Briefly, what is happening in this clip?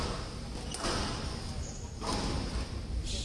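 Squash rally.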